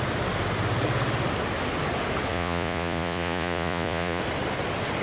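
Shallow river running fast over rocks: a steady rush of water.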